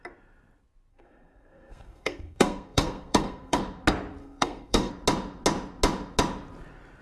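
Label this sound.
hammer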